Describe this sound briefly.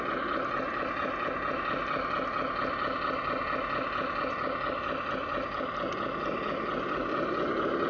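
Simulated diesel engine sound from a 1/14 scale RC wheel loader's sound unit.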